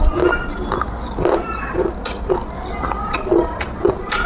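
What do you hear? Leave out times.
A person biting and chewing pieces of a water-soaked clay matka pot close to the microphone: a quick run of crisp crunches.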